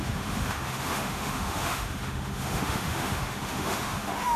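Water rushing past a sailboat's hull as it moves under way, with wind on the microphone. Near the end a short whistled note rises sharply, then glides slowly down.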